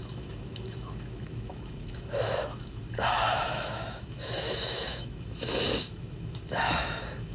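A woman breathing hard in and out through her mouth, about five separate breaths, the middle one the loudest, to cool a mouth burning from spicy food.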